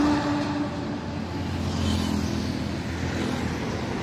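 Loaded multi-axle tanker truck passing close by, its engine and tyre noise loudest at the start and fading as it goes away. About two seconds in, a motorbike goes by.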